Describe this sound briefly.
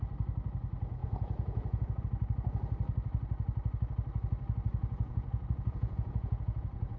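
Bajaj Pulsar N160's single-cylinder engine running hard under load on a loose, rocky climb.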